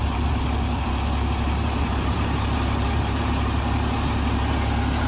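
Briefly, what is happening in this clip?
International DT466 six-cylinder diesel idling steadily.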